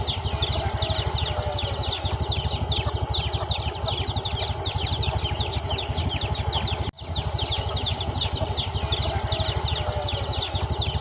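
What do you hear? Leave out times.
A brood of chicks peeping continuously over a steady low hum.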